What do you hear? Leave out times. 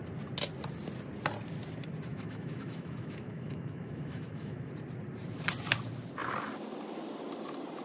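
Hands handling a motorcycle carburetor and its rubber-mounted pod air filter: faint scraping and rubbing of parts.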